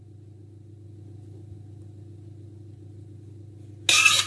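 A steady low hum, with a brief clatter of a metal pan about four seconds in.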